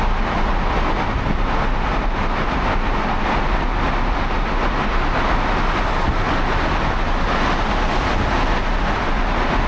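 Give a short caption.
Steady road and tyre noise with a low rumble inside the cabin of a Subaru Impreza driving at road speed.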